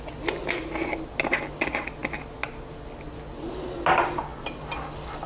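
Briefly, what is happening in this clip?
Small glass-on-glass clicks and clinks from a spice jar and spoon against a glass mixing bowl while sesame seeds go into the chicken filling.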